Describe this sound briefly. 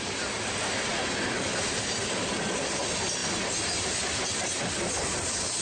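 Loaded coke hopper cars of a freight train rolling past close by: a steady rumble and clatter of steel wheels on the rails, with thin high-pitched wheel squeals coming and going.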